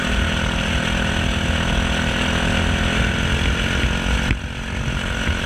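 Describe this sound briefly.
Single-cylinder four-stroke Briggs & Stratton LO206 kart engine running hard at speed.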